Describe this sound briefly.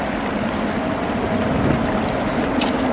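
Two General Electric GE90-115B turbofans of a departing Boeing 777-300ER at climb thrust: a steady rushing jet noise with a faint steady hum.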